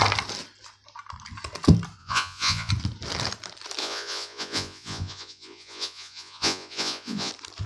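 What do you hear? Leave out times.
Hard plastic toy pieces being handled and clattered on a tabletop: a busy run of clicks, knocks and rustling.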